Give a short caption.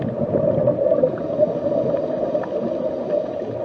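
Underwater ambience.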